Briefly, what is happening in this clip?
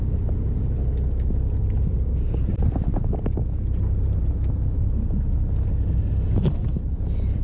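Steady low rumble of a small fishing boat's engine with wind buffeting the microphone.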